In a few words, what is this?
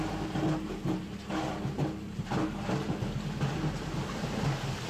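stone unloading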